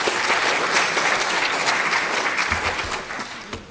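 Auditorium audience applauding, a dense patter of many hands clapping that is strongest over the first couple of seconds and dies away near the end.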